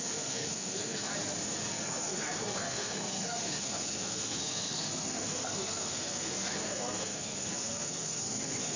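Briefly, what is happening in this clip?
Steady running noise of a multi-layer mesh-belt dryer, with a constant high hiss, over indistinct voices.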